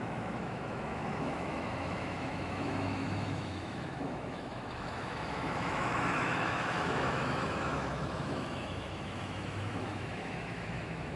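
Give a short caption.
Street traffic running steadily.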